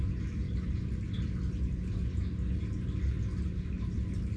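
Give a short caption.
Steady background noise: a low rumble with a faint hiss over it, even throughout, with no distinct events.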